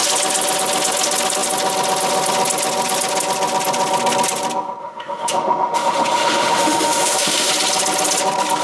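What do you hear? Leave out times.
Wood lathe running with a gouge taking a very light cut across the face of a basswood platter: a steady hum under a dense hiss of shaving.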